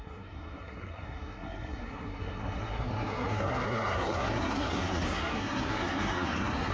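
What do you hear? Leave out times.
Intermodal freight train of container wagons passing at speed.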